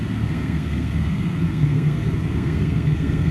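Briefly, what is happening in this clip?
Boeing 777-300ER's GE90 jet engines heard inside the cabin: a steady low rumble.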